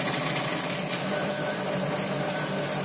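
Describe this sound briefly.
Cecotec Mambo kitchen robot running its chopping blades at speed 9, mincing raw chicken breast pieces.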